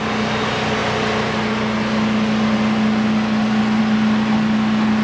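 A steady mechanical hum at one low pitch over an even rushing hiss, holding level throughout.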